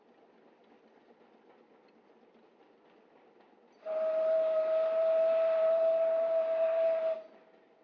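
Narrow-gauge steam locomotive whistle: one steady blast of about three seconds, starting about four seconds in, over the low running noise of the train.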